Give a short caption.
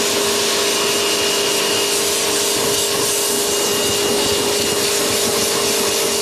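Pressure washer (jet wash) running and spraying: a steady hiss of water spray over a constant motor and pump hum.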